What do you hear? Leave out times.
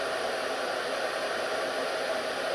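Steady rushing noise, even and unchanging throughout.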